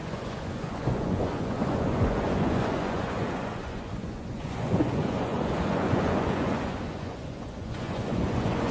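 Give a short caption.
Waves washing in.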